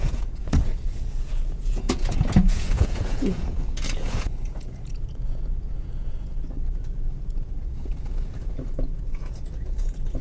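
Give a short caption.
Eating a seafood boil: crab and lobster shells being cracked and picked apart by hand, with chewing.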